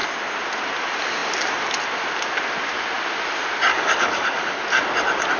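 A man imitating a dog's panting: quick breathy pants, about four or five a second, starting about three and a half seconds in, over a steady outdoor hiss.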